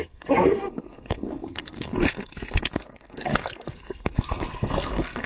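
Water splashing and gurgling around an action camera held in the sea, in many short irregular splashes. A person cries out once at the start, with a shorter cry about half a second in.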